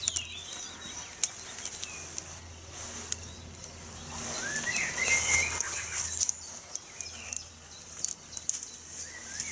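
Tent poles clicking and rattling as their sections are handled and joined, with rustling of tent fabric in the middle and birds chirping in the trees.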